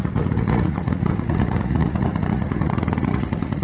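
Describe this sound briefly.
Mitsubishi Lancer Evolution rally car's turbocharged four-cylinder engine running steadily at idle, a loud, deep exhaust rumble with rapid pulsing.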